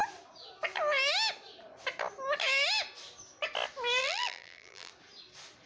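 Indian ringneck parakeet giving three loud calls, each sliding down and then up in pitch, with a few short clicks between them.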